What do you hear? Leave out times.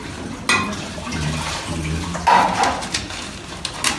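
Water splashing and trickling as a metal ladle pours it over banknotes in a woven bamboo basket, with a few sharp clinks and knocks of the ladle.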